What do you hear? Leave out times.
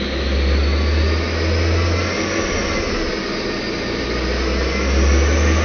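Porsche 992 Carrera's twin-turbo flat-six running on a chassis dyno with cat bypass pipes and an ECU tune.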